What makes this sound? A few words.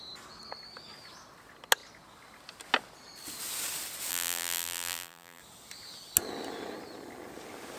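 gas burner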